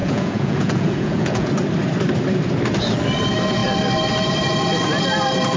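Miniature steam train running along its track, with a steady rumble and rattle of wheels and carriages. About halfway, a high steady multi-note tone joins over the rumble and holds for about three seconds.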